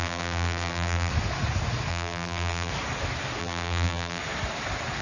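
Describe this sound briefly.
Waterfall: a steady, loud rush of falling water.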